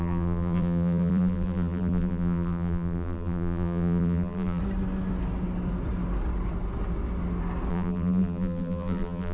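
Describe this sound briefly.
Turbocharged 1.6-litre four-cylinder engine of a 1990 Mazda Miata, heard from inside the cabin, revving up and down over and over as the throttle is worked hard through an autocross course.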